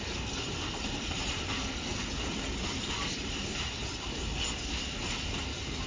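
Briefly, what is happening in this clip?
Open-top freight wagons of a long freight train rolling past at a steady pace, their wheels rumbling and clacking on the rails without a break.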